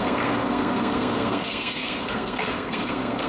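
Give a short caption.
Kitchen sounds: a pancake frying in a nonstick pan over a steady hum.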